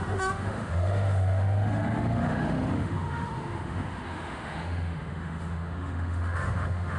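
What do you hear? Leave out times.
Diesel engines of Scania tractor units running as the lorries pull away and drive past one after another, the rumble swelling with each truck.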